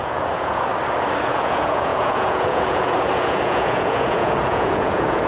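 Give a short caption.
Jet engine noise from an Airbus A350 airliner on approach to land.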